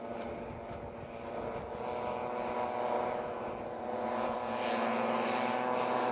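Vintage racing snowmobiles' two-stroke engines running hard as the sleds pass, getting louder as they close in.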